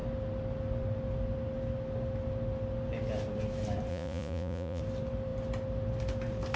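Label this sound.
cardboard box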